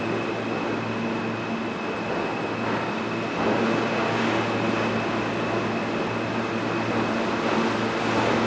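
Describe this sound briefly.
An R160 New York City subway train runs past along the platform.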